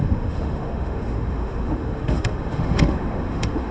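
Steady low rumble of a car and road noise, with a few sharp clicks or knocks in the second half.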